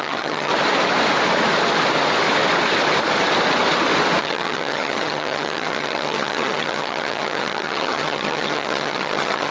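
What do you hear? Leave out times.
Loud, steady rush of flowing water, unchanging throughout.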